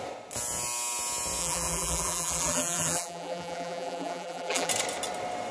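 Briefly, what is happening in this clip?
TIG welding arc on an aluminum plate.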